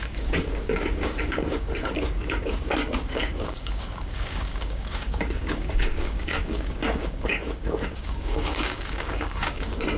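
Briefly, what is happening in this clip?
Close-miked biting and chewing of a crisp waffle sandwich filled with cream: many short, crackly crunches throughout, over a steady low hum.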